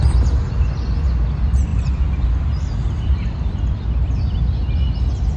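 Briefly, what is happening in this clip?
Outdoor ambience: a steady low rumble with faint, scattered bird chirps.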